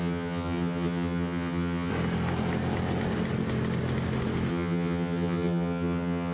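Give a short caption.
KTM 1290 Super Duke R Evo's V-twin engine running steadily under way, its pitch holding nearly constant, over a continuous rush of wind noise.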